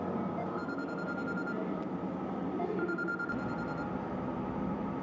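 Smartphone ringtone ringing for an incoming call, in bursts about a second long that repeat every two and a half seconds or so.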